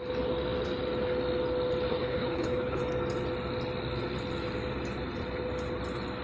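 Vacuum street-sweeper truck running with a steady whine over a low rumble.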